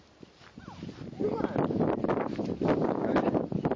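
Footsteps through long grass with rustling and knocks close to the microphone, starting about one and a half seconds in and running loud and irregular.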